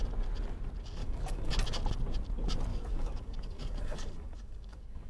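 Truck heard from inside the cab while pulling slowly off the road: a steady low rumble with irregular crackles and knocks.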